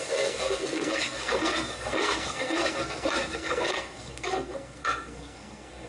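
A metal spoon stirring and scraping spice paste around an aluminium pot in irregular strokes, with a little water being poured in. About five seconds in there is one sharp clink, after which the stirring stops.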